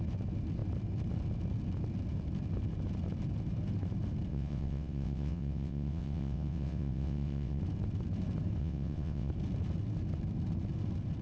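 Jet airliner engine and airflow noise heard from inside the cabin during the climb just after takeoff: a steady, loud low rumble.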